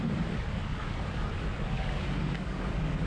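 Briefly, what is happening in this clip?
Wind gusting across the microphone with a low rumble, over choppy lake waves washing against the shore.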